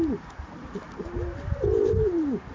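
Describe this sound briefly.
Male domestic pigeon cooing in display, neck feathers puffed.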